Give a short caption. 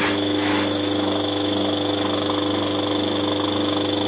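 Refrigerator compressor in a homemade air compressor running steadily, a hum with a thin high whine, pumping up pressure as the gauge needle climbs.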